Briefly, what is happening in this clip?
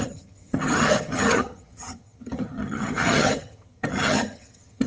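Hand file rasping along the painted edge of a wooden table part, rounding it off with back-and-forth strokes.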